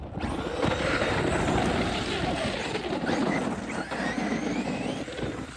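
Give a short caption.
Traxxas E-Revo 2.0 electric RC monster truck driving on icy snow, its motor whining up and down in pitch with the throttle while the tires scrabble over the icy crust.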